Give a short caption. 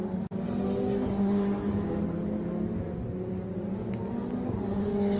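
Race car engine running at steady, high revs.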